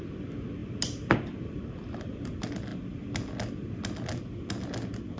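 Two sharp clicks close together about a second in, then scattered light ticks over a low steady hum, from a hand working the switch on a small motor-controller board.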